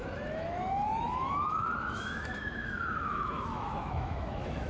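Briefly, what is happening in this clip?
Fire engine siren on a slow wail.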